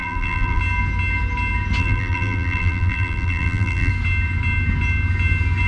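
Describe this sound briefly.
Rail Runner bilevel commuter train passing at speed, with wheels rumbling on the rails.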